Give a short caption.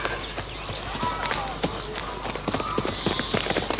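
A rapid, irregular clatter of sharp knocks, with faint distant voices.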